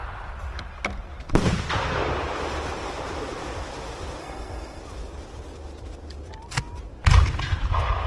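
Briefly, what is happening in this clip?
Fireworks going off.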